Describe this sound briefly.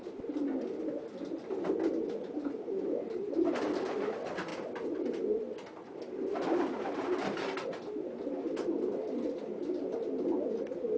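Pigeons cooing continuously, several calls overlapping in a steady, low warbling murmur.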